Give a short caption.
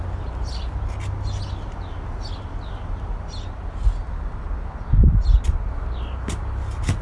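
A shovel digging and scraping in dry garden soil.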